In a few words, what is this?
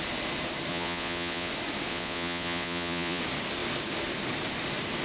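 car wash dryer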